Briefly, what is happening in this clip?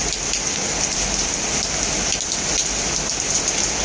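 Steady rain falling on leaves and plants, a constant hiss with scattered individual drops ticking.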